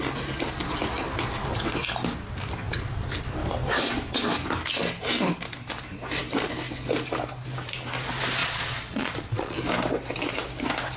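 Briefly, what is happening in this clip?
Close-up eating sounds: biting and chewing on meat and fish, with many small, irregular wet clicks and smacks as ogbono soup and fufu are eaten by hand.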